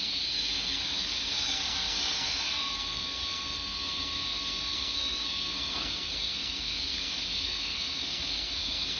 Bergen National Academy of the Arts, woodshop
Bergen, Norway